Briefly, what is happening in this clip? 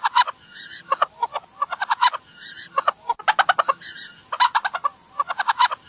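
Chickens clucking.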